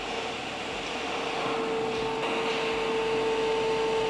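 Vortex 10P coolant mist collector's fan motor running, a steady rush of air with a steady hum that grows a little stronger about halfway through. The filter outlet is partly blocked by a sheet of cardboard to simulate a clogged filter.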